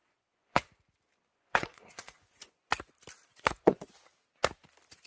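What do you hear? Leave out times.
Hatchet splitting kindling on a wooden chopping block.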